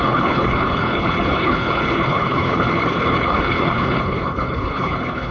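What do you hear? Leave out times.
ATV engine running while riding.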